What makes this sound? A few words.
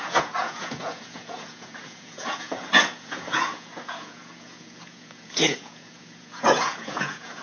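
dog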